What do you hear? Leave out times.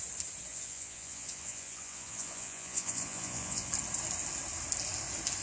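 Heavy rain pouring onto a flooded street.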